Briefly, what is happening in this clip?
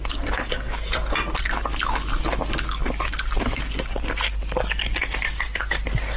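Close-miked eating of braised beef bone marrow: sucking the marrow out of the bone and chewing it, a dense run of wet smacks and mouth clicks.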